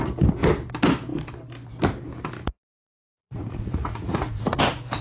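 Hard plastic gun case being shut: the lid thunks down onto the packed gear and the latches snap closed in a string of sharp clicks and knocks. A short gap of dead silence falls in the middle, then a few more sharp clicks near the end.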